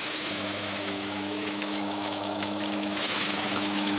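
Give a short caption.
Bissell upright bagless vacuum cleaner running over a rug strewn with confetti, with a steady motor hum under the rush of air.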